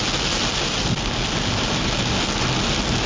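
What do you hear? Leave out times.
Heavy rain pelting a car's windshield and roof, a steady loud hiss, heard from inside the moving car.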